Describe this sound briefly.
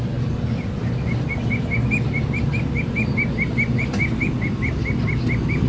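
A puppy digging in loose soil with its front paws, scratching and scraping the earth.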